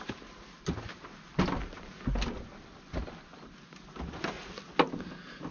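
A string of irregular wooden knocks and thuds, about one a second: footsteps on old plank porch boards and a hand trying a wooden door held shut by a padlocked iron hasp.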